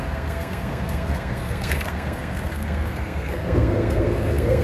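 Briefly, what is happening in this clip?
A large dog growling low over a raw fish as puppies crowd in, warning them off its food.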